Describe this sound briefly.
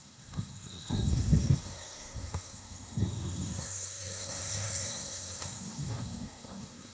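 RC model Bell 206 helicopter flying and hovering, a high-pitched motor and rotor whine that wavers up and down in pitch as the throttle changes.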